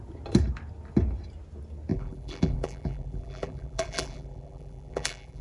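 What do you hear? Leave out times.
A spoon scraping and knocking against a nonstick frying pan, pushing sautéed diced vegetables out into a plastic mixing bowl: irregular clicks and scrapes.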